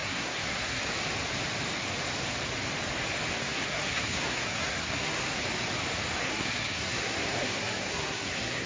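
Steady rushing of the Rain Vortex, the indoor waterfall pouring down through Jewel's glass dome, an even, unbroken noise.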